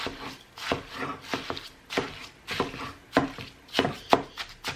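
A kitchen utensil mashing and stirring raw ground beef with egg and panko crumbs in a glass bowl: repeated wet, squelching strokes with scraping against the bowl, about two a second.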